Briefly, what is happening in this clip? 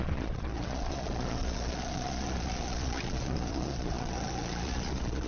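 Kart engine running at speed as the kart accelerates out of a corner, heard through a phone fixed to the driver's helmet, with a heavy steady low rumble of wind and engine noise.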